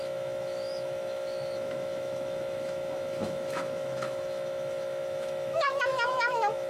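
Steady electrical hum. About six seconds in, a brief wavering, chattering call from an unseen animal.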